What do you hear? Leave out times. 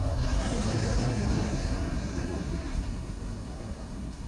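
A motor vehicle passing close by in street traffic.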